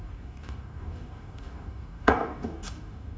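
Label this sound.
tableware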